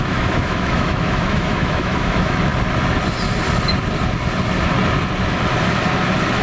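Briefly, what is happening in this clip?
Patton HF-50 electric heater's fan running steadily: air rushing through its deeply pitched blades over a low motor hum.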